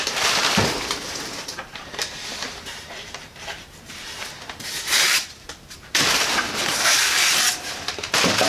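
Packing material and the cardboard box rustling and crackling in several bursts as a new radiator is pulled out and handled.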